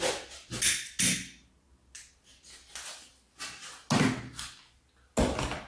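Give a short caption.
A series of short knocks and rustles of movement and handling, about six in all, each starting sharply.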